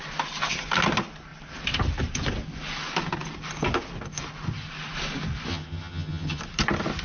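Wiring being pulled and pushed by hand through a UTV engine bay: scattered light clicks, taps and rustles as the wires and their plastic crimp connectors brush and knock against hoses and parts.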